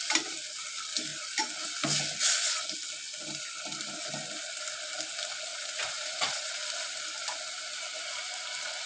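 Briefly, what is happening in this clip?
Chicken pieces sizzling in a stainless steel pot. A metal spatula scrapes and clatters against the pot as the chicken is stirred, in two spells.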